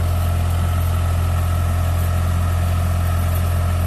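Yanmar GC70 combine harvester's diesel engine running steadily with a deep, even hum. A steady whine comes in over it from the start as the hydraulics raise the machine's body on its tracks.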